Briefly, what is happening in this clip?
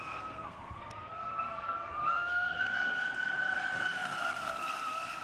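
Carbon Decepticon RC racing catamaran's motor whining at high speed.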